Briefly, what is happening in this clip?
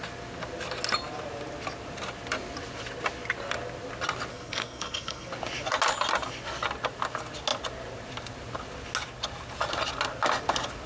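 Scattered clicks and light clatter of plastic push-pin fasteners and a motherboard being handled while the stock Intel cooler's push-pins are released.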